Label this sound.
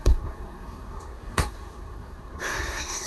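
taps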